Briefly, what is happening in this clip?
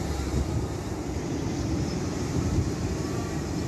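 Wind buffeting the microphone in irregular low gusts over the steady hiss of surf breaking on a beach.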